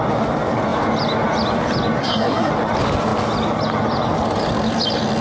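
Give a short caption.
Steady wind and tyre noise from riding an electric bike along asphalt, with a low steady hum underneath. Short high chirps of birds come and go throughout.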